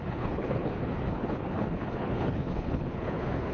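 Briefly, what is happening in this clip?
Wind rushing over the microphone while riding a motorcycle at a steady road speed, with the bike's engine and road noise running underneath.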